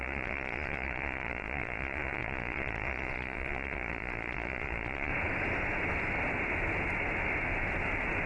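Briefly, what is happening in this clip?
Small waterfall pouring over a rock ledge and splashing into a shallow rocky pool, a steady, unbroken rush of falling water.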